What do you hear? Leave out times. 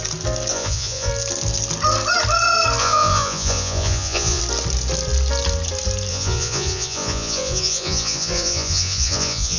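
Shallots, garlic and dried red chillies sizzling in oil in a clay pot as a ladle stirs them, the onions frying until soft.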